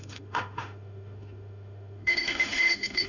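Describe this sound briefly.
Scattered clicks and one sharp knock of tableware being handled.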